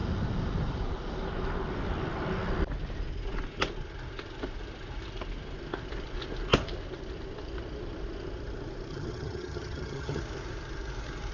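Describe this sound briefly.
Riding noise of a gravel bike on 650×47c WTB Byway tyres: steady tyre rumble and wind rushing over the helmet- or bar-mounted action camera's microphone.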